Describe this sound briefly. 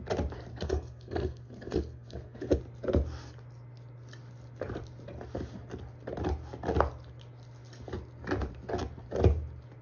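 A German shorthaired pointer gnawing and crunching on a beef bone.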